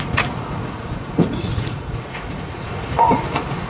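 A few light metallic clinks of tools and brake parts being handled, the loudest about three seconds in with a short ring.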